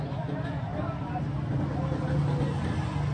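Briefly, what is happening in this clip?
Street traffic with motorcycles and cars running past in a steady rumble.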